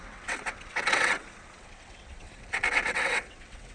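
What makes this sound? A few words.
motorcycle engine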